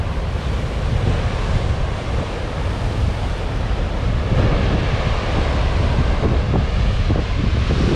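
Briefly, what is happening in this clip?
Rough Atlantic surf crashing on shoreline rocks in a continuous wash of noise, with wind buffeting the microphone.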